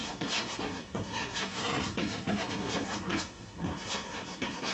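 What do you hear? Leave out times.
Chalk writing on a blackboard: a run of short, irregular scratching and tapping strokes as words are written out.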